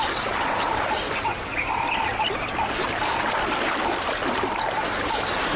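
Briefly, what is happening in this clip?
River ambience: many short bird chirps and calls over the steady wash and trickle of water.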